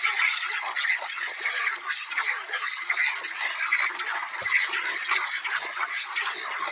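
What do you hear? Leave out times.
Hand milking a Holstein Friesian cow.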